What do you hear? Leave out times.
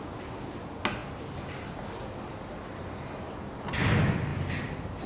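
Hands working rubber coolant hoses and a rag at a plastic coolant expansion tank.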